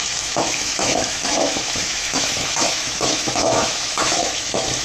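Perforated steel ladle scraping and knocking against a metal kadai about twice a second, stirring shallots, green chillies and dals frying in sesame oil over a steady sizzle.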